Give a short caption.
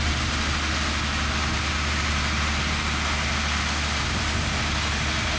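Fendt Farmer 311 LSA tractor's diesel engine running steadily while it drives a PTO-driven Kuhn GF 502 rotary hay tedder through cut grass.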